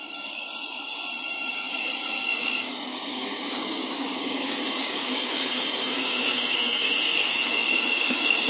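Thameslink Class 700 electric multiple unit (Siemens Desiro City) pulling into the platform to stop, growing steadily louder as it draws alongside. There is a rush of wheels and running gear with a steady high whine over it.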